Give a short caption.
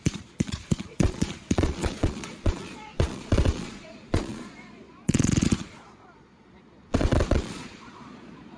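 Aerial fireworks going off.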